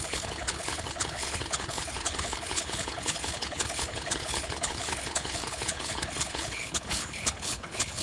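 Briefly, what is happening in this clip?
Vintage International Harvester (IHC) stationary oil engine with a large flywheel running steadily, a fast, even beat of firing strokes.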